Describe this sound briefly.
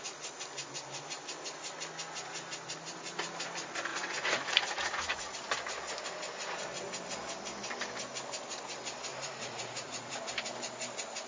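Model train running on its layout.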